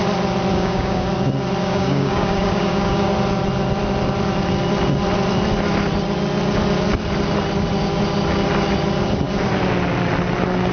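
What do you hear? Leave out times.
DJI Phantom quadcopter's motors and propellers buzzing steadily, heard from the camera on board.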